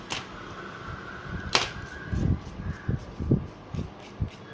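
Handling noise of a smartphone frame on a workbench: two sharp clicks, the second and louder one about two seconds in, then a string of soft low knocks and taps as the frame is picked up and wiped.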